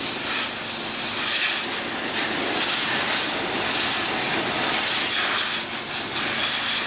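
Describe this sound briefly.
Densin high-pressure washer's water jet spraying against a metal frame: a loud, steady hiss.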